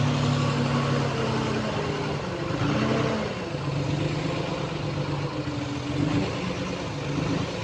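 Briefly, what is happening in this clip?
Diesel engines of a crawler bulldozer and a dump truck running steadily.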